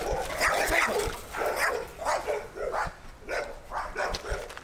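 A dog barking again and again, about two barks a second.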